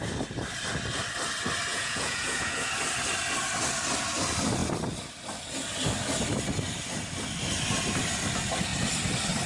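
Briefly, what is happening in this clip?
LNER A4 Pacific steam locomotive's three-note chime whistle sounding one long blast.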